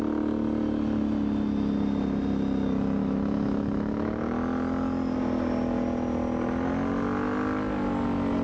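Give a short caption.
Can-Am Renegade 850 XXC quad's V-twin engine through a Yoshimura exhaust, running under way with its note rising and falling with the throttle.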